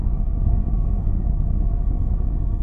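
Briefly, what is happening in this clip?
Steady drone of a Halley Apollo Fox microlight's engine and propeller in flight, heard from inside the cockpit: a deep rumble with several steady tones above it, unchanging throughout.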